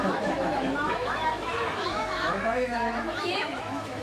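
Several people talking at once: overlapping conversational chatter of a gathered group in a room.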